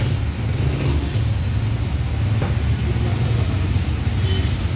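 Steady low rumble of a running vehicle engine, with a few faint clicks.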